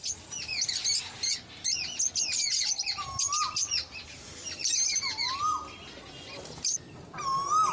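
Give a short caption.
Several birds chirping and calling, with short whistled notes and higher twitters.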